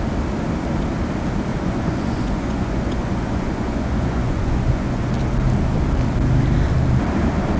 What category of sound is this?
Soundscapes > Indoors